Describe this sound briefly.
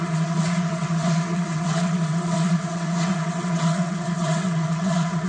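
Massed large Swiss cowbells (Trycheln) swung by a marching column, a loud dense clanging that merges into a deep steady drone.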